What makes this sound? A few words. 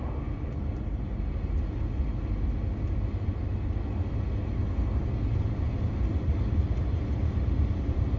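truck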